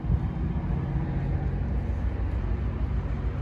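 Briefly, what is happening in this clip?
City street traffic.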